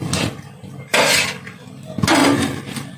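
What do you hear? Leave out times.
A kitchen knife cutting raw chicken breast on a wooden cutting board: irregular knocks and scrapes of the blade on the board.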